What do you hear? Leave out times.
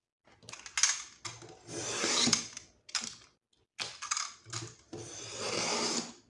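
Paper being trimmed and handled.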